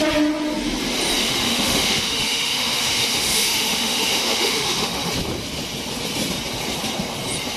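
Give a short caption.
Freight train of biomass hopper wagons passing through a station at speed.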